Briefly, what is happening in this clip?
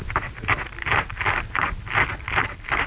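Large kitchen knife rapidly chopping a bunch of mustard-green (lai shak) leaves on a plastic cutting board.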